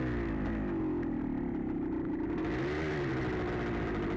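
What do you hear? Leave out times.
Two-stroke dirt bike engine running while riding over river gravel.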